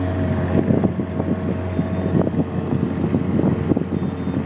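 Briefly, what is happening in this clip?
Boat outboard motor running steadily at speed, with a few short thumps from the hull meeting the chop.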